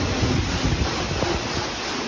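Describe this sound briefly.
Self-serve car wash high-pressure wand spraying water onto a car: a steady, loud hiss of spray on the bodywork, with a few low gusts of wind noise on the microphone.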